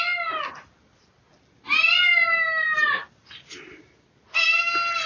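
Domestic cat meowing three times, the last meow long.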